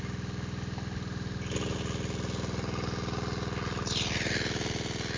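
A small engine running steadily with an even, fast chugging beat. About three and a half seconds in, a brief high sweeping sound rises and falls over it.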